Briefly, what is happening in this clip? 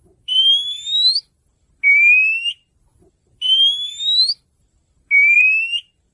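Oriental magpie-robin singing.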